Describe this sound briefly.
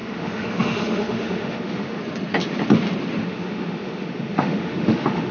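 Steady road rumble of a vehicle riding along a paved road, with a few sharp knocks and rattles.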